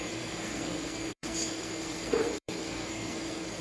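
Steady room hum with a faint constant tone, cut by brief silent dropouts about every second and a quarter. A short faint sound comes about two and a half seconds in.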